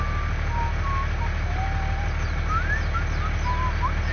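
Truck engine running steadily, a low fast-pulsing rumble, with scattered short high chirps and whistles over it.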